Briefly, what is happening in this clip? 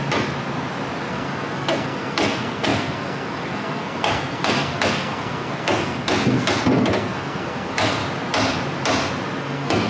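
Orange soft-faced mallet tapping the ring-gear carrier of a GM 10-bolt rear axle, seating it in the housing. About thirty sharp taps come in quick groups of two to four, with short pauses between the groups.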